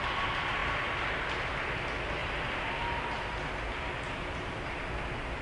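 Audience applauding, an even clapping that swells at the start, with a thin steady high tone lasting about a second near the start and a fainter one midway through.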